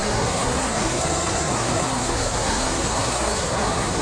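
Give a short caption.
Steady rush of water from a FlowRider sheet-wave surf machine, a thin sheet of pumped water racing up the padded incline, heard close at the water's surface. The sound is loud and even, without a break.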